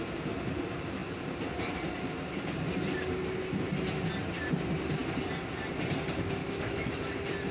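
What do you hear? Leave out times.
Interior of a New York City 7 train subway car in motion: a continuous rumble and rail noise.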